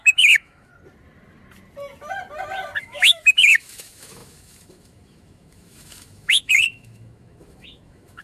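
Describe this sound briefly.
Caged red-whiskered bulbul calling.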